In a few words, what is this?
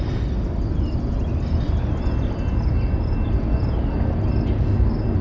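freight train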